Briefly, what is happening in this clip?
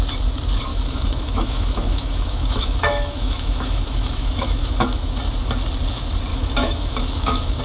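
Food sizzling in a small pot of stir-fried vegetables and meat.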